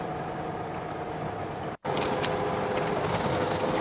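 Steady engine and road noise of a moving motor vehicle, heard from inside it. There is a brief break about two seconds in, after which the hum is a little louder and carries a clearer steady tone.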